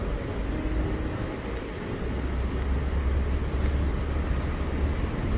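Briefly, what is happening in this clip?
City street ambience.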